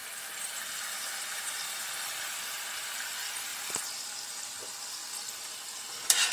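French fries deep-frying in oil in a stainless steel saucepan, a steady sizzling hiss. About six seconds in, a sharp metallic knock with a brief scrape, loudest thing here, as something strikes the pot.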